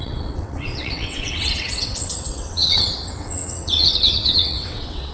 Soundscapes > Nature
Spring Birdsong & Wind
I'm not sure exactly what birds are calling here, but on the day I saw a lot of blue tits, robins, and blackbirds (UK)
birds, birdsong, blackbird, forest, nature, robin, spring, summer, wind